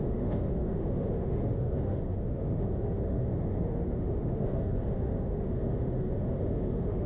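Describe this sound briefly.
Inside a Scania K310UB bus cruising at motorway speed: a steady drone from its rear-mounted 8.9-litre five-cylinder Scania DC9 diesel, mixed with road and tyre noise.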